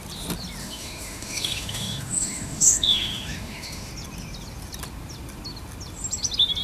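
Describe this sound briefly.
Wild small birds chirping and calling in scattered short phrases over a faint low background rumble.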